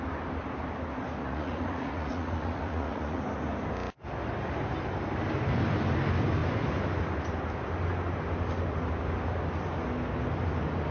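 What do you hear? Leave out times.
Red Nissan Note hatchback's engine running as the car pulls away slowly.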